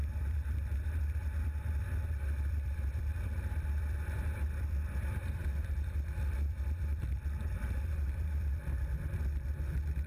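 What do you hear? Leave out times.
Wind buffeting a handlebar-mounted GoPro HD2's microphone as a road bicycle rolls along at speed, with road vibration through the bars: a loud, steady low rumble with no break.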